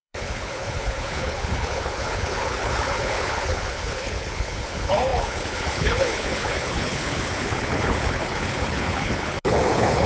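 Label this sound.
ocean surf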